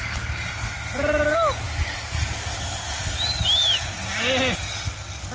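Sheep in a grazing flock bleating: three separate bleats, each rising then falling in pitch, the last near the end. A short, high two-note chirp sounds between them, over a low rumble.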